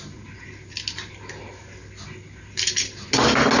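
Small metal objects clinking and rattling as tools and hardware are handled on a table: a few faint clicks about a second in, then a loud clatter in the last second.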